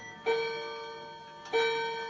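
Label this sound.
chime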